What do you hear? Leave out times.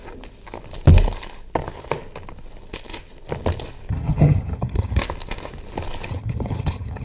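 Hands crushing and crumbling reformed gym chalk bars into chalk chunks and powder: a steady crackle of small crunches and crumbles.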